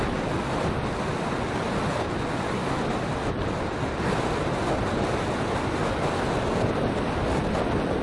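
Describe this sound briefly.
Loud, steady wind rushing over the microphone of a camera on a bicycle descending at about 70 km/h.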